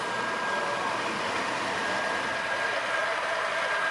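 Heavy diesel semi tractor running steadily as it pulls a loaded lowboy trailer slowly forward, with a steady high whine over the engine noise.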